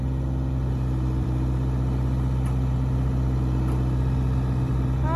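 Ford 555-series backhoe loader's diesel engine running steadily while the backhoe boom holds a suspended steel grain bin.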